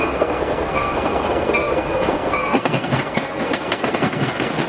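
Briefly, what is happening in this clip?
Passenger train cars rolling past at close range, including a dome car and a Pullman car.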